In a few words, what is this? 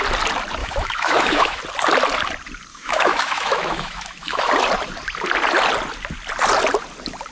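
kayak paddle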